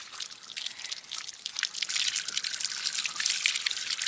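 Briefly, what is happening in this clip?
Water trickling and dripping.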